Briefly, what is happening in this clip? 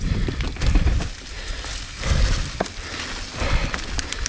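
Mountain bike riding down a dirt singletrack covered in dry leaves: tyres rolling and crunching over dirt and leaves, with knocks and rattles from the bike over bumps and wind rumble on the helmet microphone.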